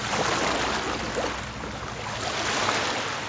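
Ambience of moving water: a steady rush of water with a faint low hum under it, fading out near the end.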